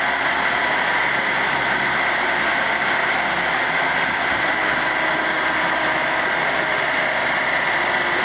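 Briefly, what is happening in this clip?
Bobcat skid-steer loader's diesel engine running steadily as the machine inches along a trailer's edge carrying a heavy pallet.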